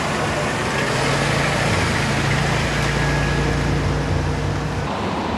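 Road traffic noise with a motor vehicle engine running nearby, a low steady hum that stops abruptly about four and a half seconds in.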